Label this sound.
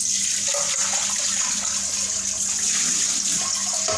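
water tap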